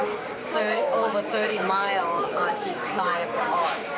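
A woman talking close to the microphone, with other people's voices chattering behind her.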